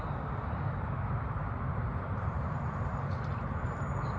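Steady low outdoor background rumble with no distinct event, and a few faint ticks about three and a half seconds in.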